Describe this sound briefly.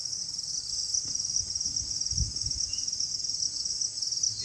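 A steady, high-pitched insect chorus that does not let up.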